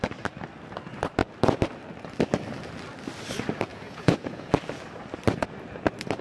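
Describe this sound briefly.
New Year's fireworks: a steady stream of sharp firework bangs and crackles from rockets and shells, one after another.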